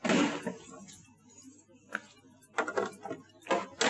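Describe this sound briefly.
Irregular knocks and clacks of plastic parts being handled and fitted onto a water dispenser's body during reassembly.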